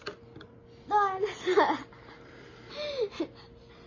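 A young girl's excited wordless exclamations, a loud one about a second in and a shorter one near three seconds, after a light click as she pries open a small cardboard compartment of a toy collector case.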